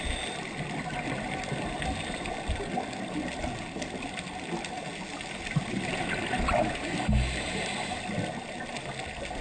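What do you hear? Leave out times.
Muffled underwater noise picked up through a sealed action-camera housing, with a faint gurgle and a few low knocks.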